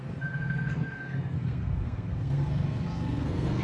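A low engine hum, louder toward the end, with two short high beeps about half a second in.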